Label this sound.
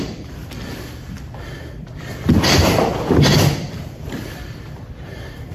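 karate strikes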